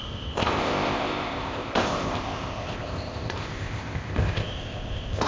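Badminton rackets striking a shuttlecock four times, about a second and a half apart, each sharp hit echoing in a large hall. A short squeak comes near the end, from a shoe on the court floor.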